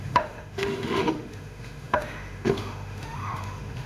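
Chopped onions frying in hot oil in a clay handi, stirred with a spatula: a faint sizzle with about four sharp knocks of the spatula against the clay pot.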